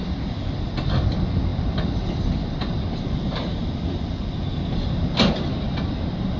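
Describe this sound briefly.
Empty BLCS container flat wagons of a freight train rolling past.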